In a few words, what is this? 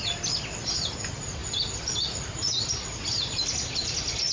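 birds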